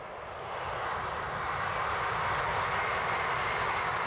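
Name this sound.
train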